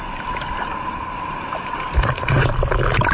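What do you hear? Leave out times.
Seawater splashing and sloshing around a camera at the surface as a swimmer moves through the waves.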